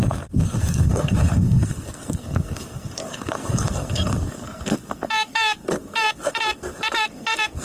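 Fisher Gold Bug metal detector giving a quick run of short, bending beeps, about three to four a second, as its coil is swept over the hole. It is signalling a deep metal target right under the coil. Before the beeps, soft scraping of gravelly soil with a hand tool.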